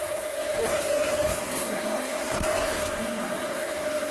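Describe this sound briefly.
Bagless upright vacuum cleaner running steadily on carpet, its motor whining at a constant pitch.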